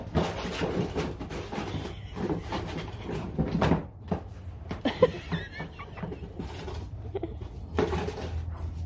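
Two dogs playing with rope toys and a small cardboard box on a concrete floor: irregular scuffling and scraping of paws, box and toys, with short dog noises among them.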